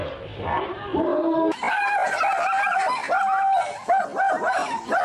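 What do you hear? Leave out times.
A frightened dog barking and yelping.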